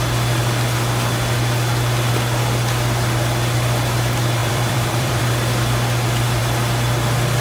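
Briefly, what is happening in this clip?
Steady low electric-motor hum under an even rushing hiss, the greenhouse's machinery running without change, with a faint high-pitched whine through much of it.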